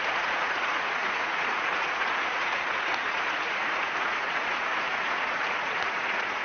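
Large theatre audience applauding a comedian's punchline: a steady, even clapping that holds at one level.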